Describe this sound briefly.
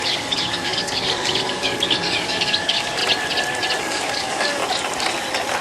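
Birds chirping in a rapid, dense run of short high notes, faint and continuous.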